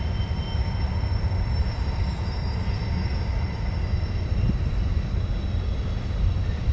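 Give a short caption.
Norfolk Southern freight train rolling past with a heavy low rumble of wheels and cars, overlaid by several long, high-pitched wheel squeals that come and go: flanges grinding against the rails on a tight curve.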